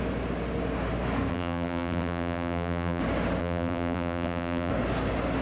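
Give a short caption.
Diesel engines of a Sumitomo SH210 hydraulic excavator and a ten-wheel dump truck running loudly.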